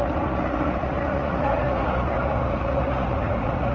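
Belarus MTZ tractor's diesel engine running steadily with an even low throb as the tractor works through wet mud with its front and rear blades.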